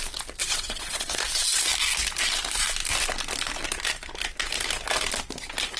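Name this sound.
card pack wrapper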